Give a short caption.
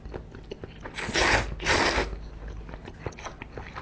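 Thick udon noodles slurped close to the microphone in about eight loud, short slurps in two clusters.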